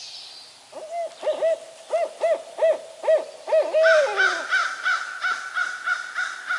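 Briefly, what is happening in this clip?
Barred owl calling.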